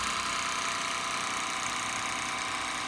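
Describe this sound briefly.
Electric fillet knife running steadily, its motor buzzing as the reciprocating blades cut along a bowfin fillet.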